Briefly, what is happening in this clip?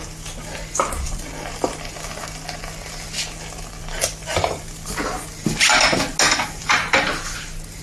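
Metal mould and fittings of a Multimate paper briquette press knocking and clicking as wet sawdust-and-paper pulp is scooped and packed into it by hand, with soft scraping of the damp mix.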